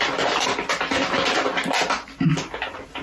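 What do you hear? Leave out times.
Chewing a bite of hot chili pepper pod: soft, irregular mouth clicks and smacks.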